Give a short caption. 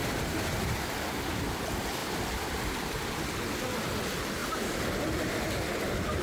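Steady wash of sea surf and wind, with gusts buffeting the microphone.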